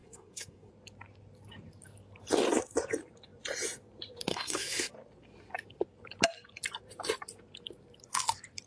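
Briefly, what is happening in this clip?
A person eating soft meatballs in chili oil close to the microphone.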